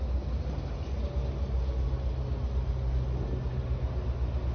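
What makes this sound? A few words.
vehicle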